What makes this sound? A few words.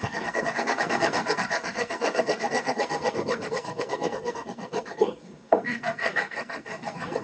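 crayon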